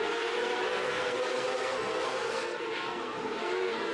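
Several 600cc micro sprint cars' engines running hard at high revs, heard faint as a layered whine of overlapping pitches that rise and fall slightly.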